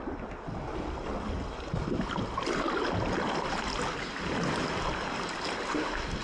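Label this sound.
kayak paddling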